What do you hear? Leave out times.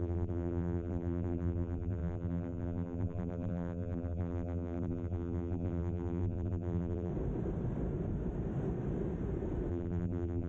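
Ducati Multistrada motorcycle being ridden: a steady rush of engine, road and wind noise with no pauses.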